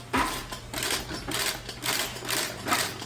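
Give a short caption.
Industrial leather sewing machine stitching baseball-glove leather in short bursts of rapid needle strokes, with a steady motor hum between runs.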